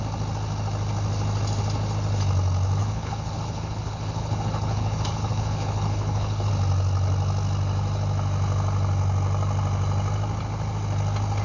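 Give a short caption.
Diesel engines running steadily: an Eicher tractor idling close by with the JCB 3DX backhoe loader's engine working behind it. The deep hum is steady, with its note shifting briefly a few times as the loader works.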